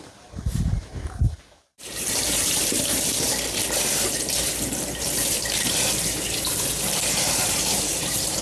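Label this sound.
water tap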